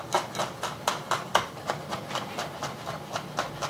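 Chef's knife chopping garlic on a wooden cutting board: a quick, even run of knocks, about four a second.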